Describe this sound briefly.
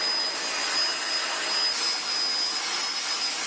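Small electric motor spinning an abrasive wheel and a wire cup brush against steel pliers, grinding and brushing off rust.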